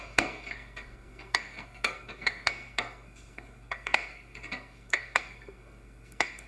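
Caulking mallet striking a caulking iron, driving cotton into the garboard seam of a wooden boat: about a dozen sharp taps at an uneven pace, with a gap of about a second before the last one.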